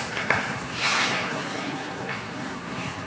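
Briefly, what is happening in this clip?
Scissors snipping through a bunch of dry fake grass fibres, with crackly rustling as the grass is handled.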